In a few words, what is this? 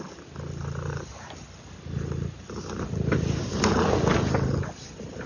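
cat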